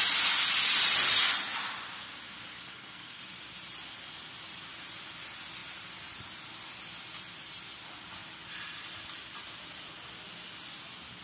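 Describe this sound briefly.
Fiber laser cutting machine hissing loudly as its assist-gas jet blows through the nozzle while the head cuts sheet steel.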